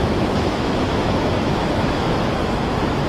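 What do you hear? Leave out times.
Sea surf breaking and washing over a rocky shore: a steady rush of foaming water.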